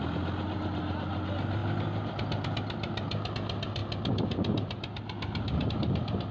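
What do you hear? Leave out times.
Swaraj 855 tractor's three-cylinder diesel engine running under load while towing a heavy borewell drilling rig.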